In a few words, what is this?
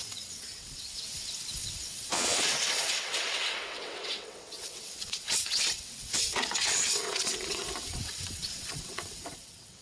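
rifle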